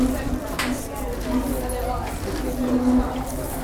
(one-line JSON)
{"title": "Broad Oak, Heathfield, UK - Heathfield Show Sheep Tent", "date": "2017-05-27 13:15:00", "description": "The Heathfield Show is held in this field at Tottingworth Farm, Broad Oak every year. This recording is in the Sheep Tent where sheep belonging to local sheep breeders and farmers are judged. Hand held Tascam DR-05 with wind muff.", "latitude": "50.98", "longitude": "0.29", "altitude": "169", "timezone": "Europe/London"}